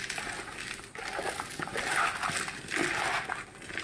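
Hand tossing diced raw mango with coarse salt in a plastic bowl: the firm mango pieces and salt grains rustle and crunch against each other and the bowl in uneven surges.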